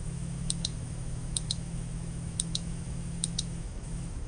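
BeauMents Doppio couples vibrator's motors buzzing with a steady low hum, which drops out briefly near the end and then resumes as it runs on through its modes, still not switched off. Faint sharp double clicks come about once a second.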